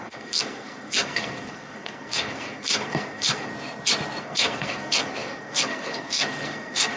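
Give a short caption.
Chef's knife chopping chives on a wooden cutting board.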